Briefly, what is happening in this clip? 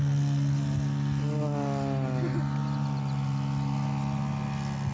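Radio-controlled model aeroplane's engine running at high power as the plane takes off and climbs, its pitch rising a couple of times as the throttle opens.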